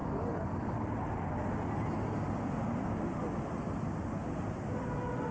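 Busy city street: steady traffic noise with the voices of a crowd of passers-by mixed in. About a second before the end a steady pitched tone comes in and holds.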